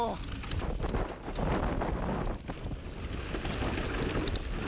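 Wind buffeting the microphone of a helmet-mounted camera on a fast mountain-bike descent, over the rumble of the Polygon Siskiu N9 enduro bike's tyres on loose dirt and short rattles and clicks from the bike.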